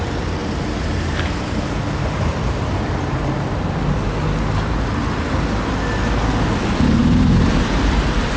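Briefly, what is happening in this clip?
Street traffic on a wet road: cars and a van driving past, with the noise of their tyres and engines.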